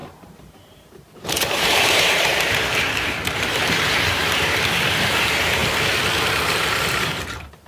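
HO scale model train running on the track: a steady whirring rattle of small motor and wheels on rail. It starts suddenly about a second in, holds for about six seconds, then dies away.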